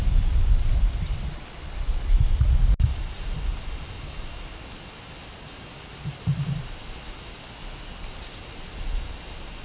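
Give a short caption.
Outdoor ambience.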